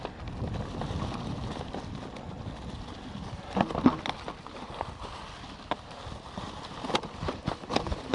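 Mountain bike riding down a rocky forest trail: tyres rolling over dry leaves and stones with a steady rushing noise, and sharp knocks and clatters from the bike over rocks, a cluster about four seconds in and more near the end.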